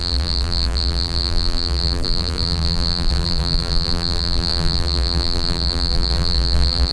brandenbourg, graveyard, church bells
On the graveyard. The soundfield of the crickets on an early summer afternoon, a car passing by and then the hour bells of the church.
Brandenburg, Friedhof, Kirchenglocken
Auf dem Friedhof. Das Geräuschfeld der Grillen an einem frühen Sommernachmittag, ein Auto fährt vorbei und dann läutet die Stundenglocke der Kirche.
Brandenbourg, cimetière, cloches d'église
Dans le cimetière. Le bruit d’ambiance des grillons un après-midi du début de l’été, une voiture qui passe et enfin les cloches de l’église qui sonnent l’heure juste.
Project - Klangraum Our - topographic field recordings, sound objects and social ambiences
9 August 2011, 15:37